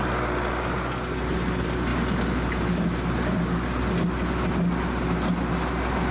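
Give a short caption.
Kubota MX5400 tractor's four-cylinder diesel engine running steadily as it pulls a Land Pride land plane, grading loose dirt.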